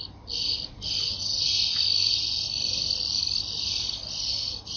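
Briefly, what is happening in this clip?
Nestlings in a nest inside the roof eaves begging as they are fed.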